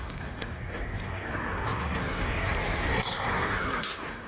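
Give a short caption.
Metal chain dog leash clinking and jingling in short bursts.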